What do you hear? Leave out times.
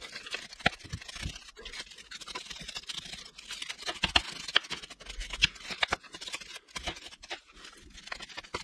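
Hand tools scraping, rubbing and clicking around a motorcycle's front chain sprocket as caked sand, mud and oil is cleared from it, with a few sharper knocks.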